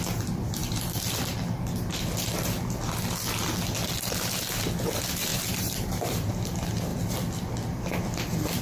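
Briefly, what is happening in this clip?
Clear plastic wrapping on a handbag strap crinkling and rustling as the bag is handled and turned over, in irregular swells, with a few light clicks.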